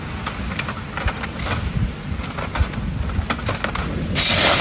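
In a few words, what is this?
pouring water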